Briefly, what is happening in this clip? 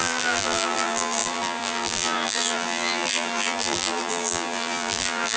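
Hand ratchet clicking and metal tools clinking in irregular sharp ticks as connecting-rod cap bolts are undone and rod caps lifted off a bare engine block, over a steady low hum.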